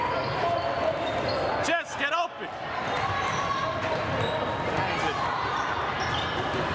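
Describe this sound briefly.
Basketball game in a gym: a ball bouncing on the court floor amid a steady mix of crowd voices and shouts, echoing in the large hall.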